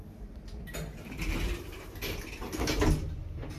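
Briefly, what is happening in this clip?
Refurbished 1960s Schindler traction lift with its original relay control: a run of sharp clicks and clunks from the car doors and control gear over a low steady hum.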